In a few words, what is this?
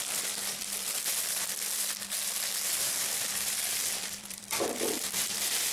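plastic bag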